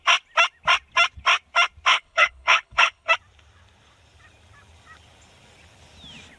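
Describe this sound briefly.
Turkey calling.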